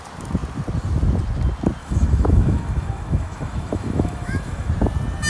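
Outdoor rumble of wind on a phone microphone with scattered thumps, likely the filmer's footsteps. About four and a half seconds in, a high voice starts a long held call.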